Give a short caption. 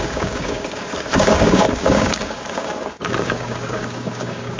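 A pet African bullfrog lunging in a plastic tub, with loud, rough bursts of sound.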